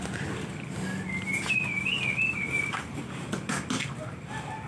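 A high, wavering whistle that lasts over a second, starting about one and a half seconds in. Near the end come two sharp knocks close together.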